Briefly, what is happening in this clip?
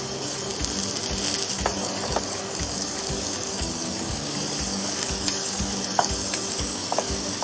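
Mushrooms and vegetable slices sizzling steadily on an electric contact grill, with metal tongs clicking against the grill plates several times as the pieces are turned.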